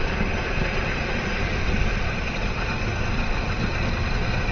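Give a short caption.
Open off-road dune buggy driving on a dirt road: its engine running steadily under a low, even din of ride noise.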